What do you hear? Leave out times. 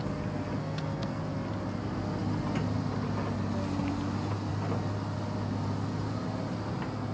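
Hydraulic crawler excavator's diesel engine running steadily under digging load, its note shifting up and down a few times as the hydraulics work.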